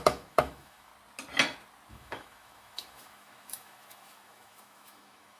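A cooking utensil knocking against a pot: four quick sharp taps, then a short scrape, then a few faint ticks.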